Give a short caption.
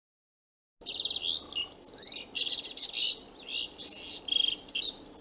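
Mynas calling: first a Common Myna's run of quick, repeated falling chirps.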